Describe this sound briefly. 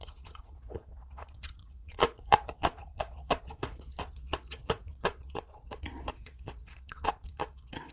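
Close-miked eating sounds of a man with a mouthful of spicy stir-fried instant noodles: steady wet chewing and smacking clicks, broken by several louder short slurps as he sucks noodles in off the plate.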